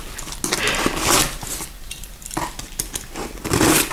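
Hands working at the packing tape on a cardboard box: scattered scratches, scrapes and short tearing sounds, with a longer rasp about one and a half seconds in and again near the end.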